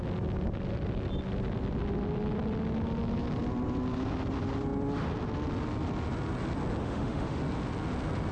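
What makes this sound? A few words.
motorcycle engine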